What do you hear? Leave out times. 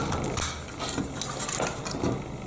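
Lego plastic parts clicking and rattling as wheels are picked up and pressed onto the axles of a Lego City Fire Ladder Truck 60107 model: scattered sharp snaps and clicks.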